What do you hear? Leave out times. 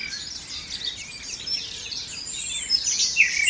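Common nightingale singing.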